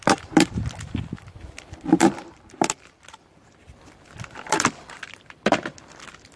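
Green plastic bucket lid being pried off by hand: a string of about six sharp snaps and clicks, a second or so apart, as the lid comes free of the rim.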